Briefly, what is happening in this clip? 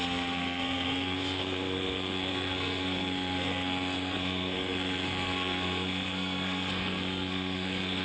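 Electric motor and propeller of a HobbyZone Super Cub model airplane in flight, heard up close from a camera mounted under the plane: a steady whine and propeller buzz over rushing air.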